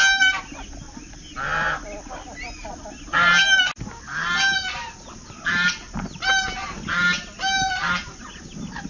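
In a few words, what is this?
poultry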